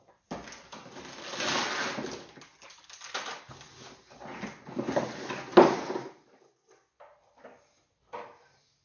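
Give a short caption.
Cardboard boxes and packaging being handled by hand: flaps rustling and scraping as parts are lifted out and set down, in irregular bursts with a few sharp knocks.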